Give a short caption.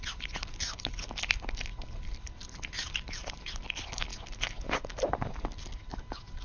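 Small poodle crunching and chewing food, picked up close on a clip-on microphone on its chest.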